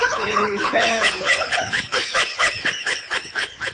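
A person laughing hard in rapid, high-pitched bursts, about seven a second through the middle.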